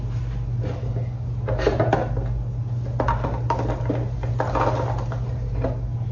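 White packing filler rustling in a plastic bowl and being tipped into cardboard gift boxes, with scattered light knocks and clatters from about one and a half seconds in. A steady low hum runs underneath.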